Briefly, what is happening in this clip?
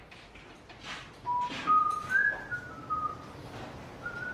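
A person whistling a few short high notes that step up and down, with pauses between them.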